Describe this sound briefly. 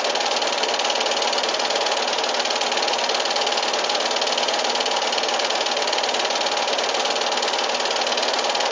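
8mm film projector running steadily, an even mechanical whirr that holds the same level throughout.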